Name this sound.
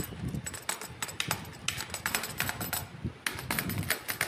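pizza cutter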